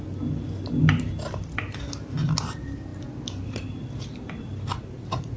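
Metal spoon scraping soft boiled green-mango pulp from the skin and stone: faint, with scattered small clicks.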